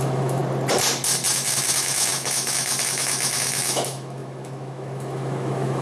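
Wire-feed (MIG) welder arc crackling for about three seconds, starting about a second in, as a tack weld is laid on sheet steel. A steady low hum runs underneath throughout.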